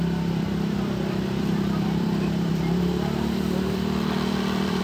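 A motor vehicle engine running steadily, its hum stepping up slightly in pitch about two and a half seconds in.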